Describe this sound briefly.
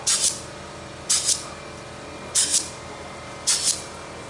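Caged laying hens giving short, harsh squawks over a steady low hum.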